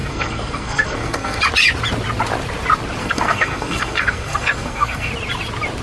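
A flock of Cornish cross meat chickens clucking and peeping, many short calls overlapping, with one louder call about two seconds in.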